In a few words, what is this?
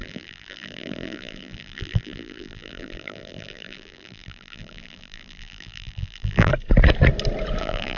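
water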